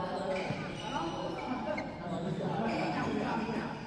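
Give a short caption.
Badminton rackets striking a shuttlecock in rallies, sharp knocks at irregular intervals, with players' footfalls and voices in a large echoing hall.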